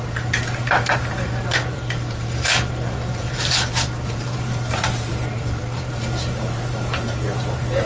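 Scattered clicks and taps of small seasoning shaker jars being opened and handled, about six in the first half, the sharpest nearly two and a half seconds in, over a steady low hum.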